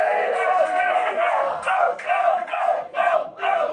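A crowd of battle spectators shouting in reaction to a punchline: a long drawn-out group "ooh" that breaks after about a second into rhythmic shouts, two or three a second.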